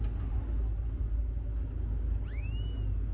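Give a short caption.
A steady low rumble, like a running engine.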